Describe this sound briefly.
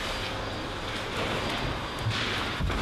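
A climber's hands and rubber-soled shoes knocking and scuffing on the holds of an indoor bouldering wall.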